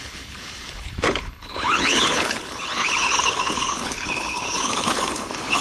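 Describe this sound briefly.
Redcat Camo TT Pro RC truck's brushless electric motor and drivetrain whining, the pitch rising and falling as the throttle is worked.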